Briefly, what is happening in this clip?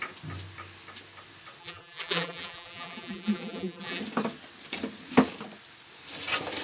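Dry firewood sticks being handled and stacked: irregular wooden knocks and clicks as pieces strike each other, with short scraping rustles.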